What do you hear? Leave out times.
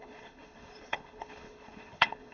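Light, irregular metallic clicks and taps as a quarter-inch Allen wrench turns in a Harley Sportster's primary chain tensioner, spinning the tensioner stud out of the threaded outer primary cover.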